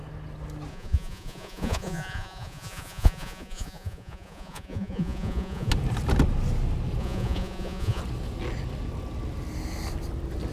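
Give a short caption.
An engine running with a low rumble, with a few sharp knocks and clattering handling noises over it.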